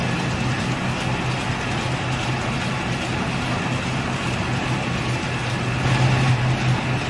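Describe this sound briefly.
Cup shrink sleeve labeling machine and its conveyor running: a steady mechanical hum and whir with a faint steady high tone.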